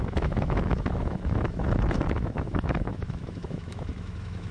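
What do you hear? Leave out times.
BMW F800R's parallel-twin engine running under way as the motorcycle is ridden, with wind buffeting the microphone.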